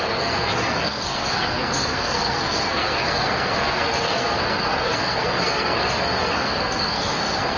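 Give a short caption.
Outdoor evening ambience: insects chirping in a steady high chorus over a low, even background noise.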